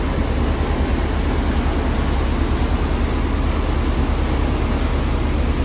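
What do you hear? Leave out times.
Steady rumble and rush aboard a moving tour boat: the low drone of the engine with the churn of the wake and wind on the microphone.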